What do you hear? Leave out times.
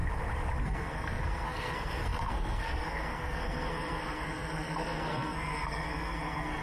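Wind rumbling on the microphone and small waves lapping against an inflatable kayak's hull.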